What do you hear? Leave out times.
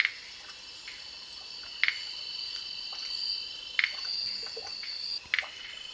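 Night forest insects.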